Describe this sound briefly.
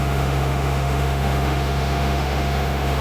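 New Holland 3630 Turbo Super tractor's three-cylinder diesel engine running hard under heavy load, with its rear wheels digging into loose soil against a buried rear implement.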